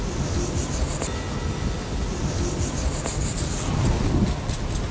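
Fine sand being sprinkled by hand onto a square metal Chladni plate: a faint, scratchy hiss with a few light ticks.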